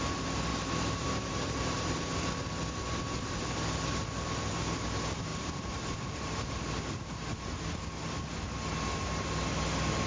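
Motorboat engine running steadily under way while towing, with the rush of churning wake water.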